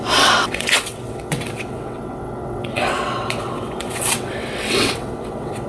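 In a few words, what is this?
packet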